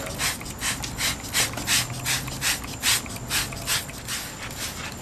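A quick, even run of short hissing strokes from car-detailing work, about two or three a second.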